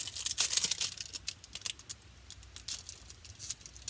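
Plastic packaging crinkling and rustling as it is handled: a dense patch of crackle in about the first second, then scattered light rustles and clicks.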